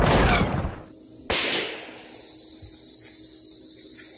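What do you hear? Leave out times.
Firecrackers going off on the ground.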